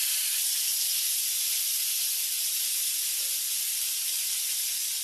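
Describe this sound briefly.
Turmeric-and-chili-marinated fish steaks sizzling steadily in shallow oil in a non-stick frying pan, with a few light knocks.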